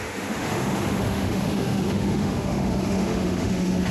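Outboard engine of a center-console boat running at speed, a steady drone that grows louder as it passes, over wind buffeting the microphone and the hiss of its wake.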